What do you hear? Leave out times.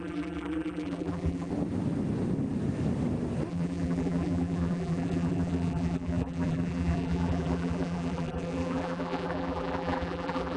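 BMW S1000RR's inline-four engine pulling hard through the gears: the pitch climbs and steps down at each upshift.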